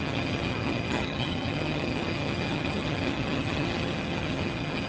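Steady hum and hiss of supermarket refrigeration, with a faint steady high-pitched tone.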